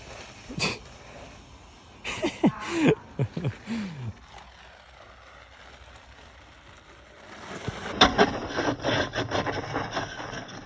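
Handheld phone clips of BMX riding, with wind on the microphone. There is a clack, a few short falling-pitch sounds about two to four seconds in, and then a BMX bike crashing and scraping across icy snow, a dense clatter lasting about three seconds.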